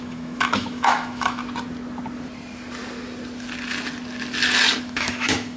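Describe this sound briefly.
Small neodymium magnetic balls clicking and clattering as they snap together, in scattered bursts of sharp clicks with short rattles.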